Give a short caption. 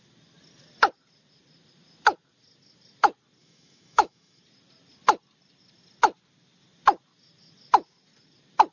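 Watercock calling.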